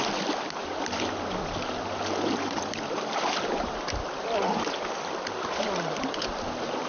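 Wading through a shallow creek: water splashing and sloshing around the legs with each step, over the steady rush of the flowing stream.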